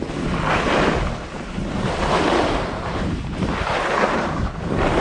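Rushing wind noise on the microphone, swelling and fading every second or two.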